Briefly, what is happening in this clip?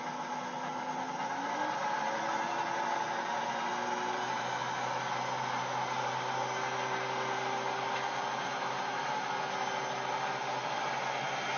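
Model railway train running along the track: a steady motor whine, with tones that slide upward, over the rumble of wheels on the rails.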